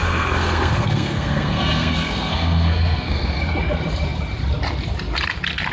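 Street noise from a wet road: a steady rumble and tyre hiss from traffic. A cluster of sharp clicks and rustles comes near the end.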